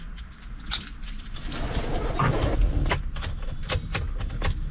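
Light, irregular clicks and taps of something being handled, with a sharper click about a second in and a louder knock about two and a half seconds in.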